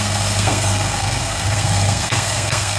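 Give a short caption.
Vegetables sizzling steadily in hot oil in a non-stick wok.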